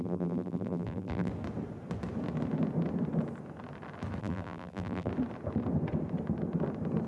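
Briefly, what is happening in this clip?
Aerial fireworks shells bursting in a steady run of deep booms that rumble on like thunder, surging several times, with sharp crackles scattered through.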